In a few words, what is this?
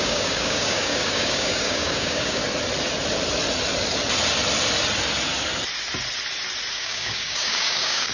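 frying oil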